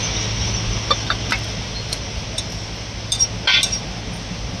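Steel cylinder liners clinking and knocking metal on metal as they are handled and fitted into the bores of a Volvo EC210B excavator engine block. A few light clinks come about a second in, and a louder, sharper clink with a short ring comes near four seconds in.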